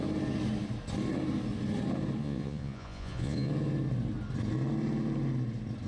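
A car engine running, its pitch swelling up and down gently every second or so.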